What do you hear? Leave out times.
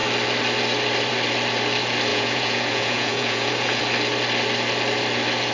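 Saltwater aquarium equipment running: a steady low electric hum from the circulation pumps over a constant hiss of moving water and bubbles.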